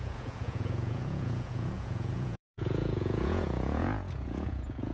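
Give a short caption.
Husqvarna 300 TPI two-stroke enduro motorcycle engine revving up and down in repeated bursts as the bike climbs onto a log.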